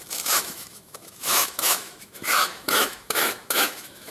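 A hand rasp's smooth face scraping back and forth over a black foam knee-roll block in short, uneven strokes, about two to three a second. This is the final smoothing pass that evens out the ridges on the knee roll.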